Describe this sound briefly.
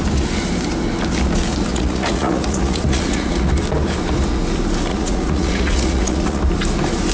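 Hands kneading soft, olive-oiled sourdough bread dough: faint squishing, sticky pats and small slaps at an irregular pace.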